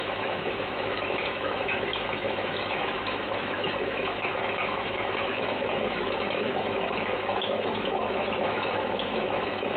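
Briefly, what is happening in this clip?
Aquarium water circulating, heard from inside the tank: a steady rushing and fine crackling of moving water over a constant low hum.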